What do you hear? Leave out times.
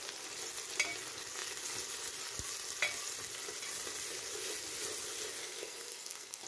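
Sliced onions sizzling in hot oil in an aluminium pressure cooker as they are tipped in and stirred with a metal spoon.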